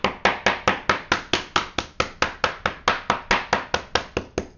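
Meat tenderizer mallet rapidly pounding a boneless pork chop on a plastic cutting board, about five to six quick, even strikes a second, flattening and tenderizing the meat into a thin cutlet.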